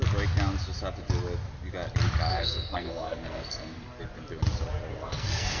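Basketballs bouncing on a hardwood gym floor, several thuds at uneven intervals, under a faint off-mic question from a reporter.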